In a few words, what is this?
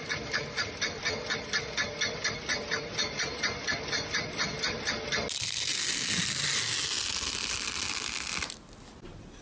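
capping machine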